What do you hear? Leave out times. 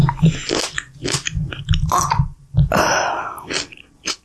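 Close-miked human chewing: a person eating with wet mouth clicks and smacks, broken by a few longer breathy stretches.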